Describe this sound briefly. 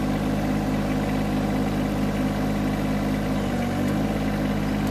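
John Deere tractor engine running at a steady speed, heard close up from on the machine.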